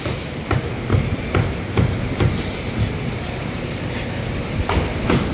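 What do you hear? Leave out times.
Hammer blows on a plywood shipping crate as it is knocked apart.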